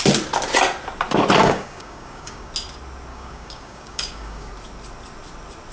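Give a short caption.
Small parts and a small cardboard box being handled on a workbench.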